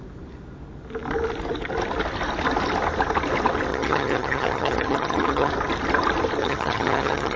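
Compressed CO2 from a gas tank bubbling vigorously up through a tall column of water, starting about a second in and then continuing steadily. The gas is dissolving into the water as carbonic acid, turning it acidic.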